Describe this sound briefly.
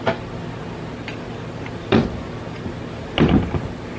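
Metal tools and valve parts handled and set down on a workbench.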